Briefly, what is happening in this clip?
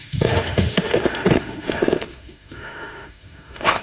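Handling noise: two bursts of rustling with short knocks as the camera is handled and moved by hand.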